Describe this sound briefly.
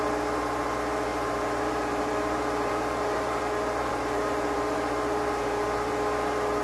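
An engine or machine running steadily at one constant pitch, its speed not changing.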